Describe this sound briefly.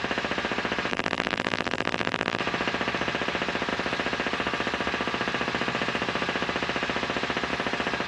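An engine running steadily at one speed, with a fast, even pulse.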